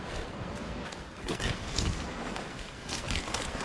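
Branches and dry scrub rustling and scraping while someone pushes through dense bush on foot, with wind buffeting the microphone. A few sharper crackles come in clusters about halfway through and near the end.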